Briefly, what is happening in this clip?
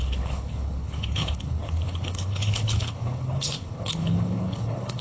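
Handling noises of small metal parts and nylon trimmer line: scattered light clicks, taps and rubbing as a trimmer-head spool is fitted into a metal oil filter shell.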